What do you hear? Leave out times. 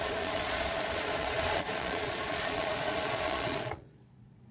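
Ashford drum carder being hand-cranked.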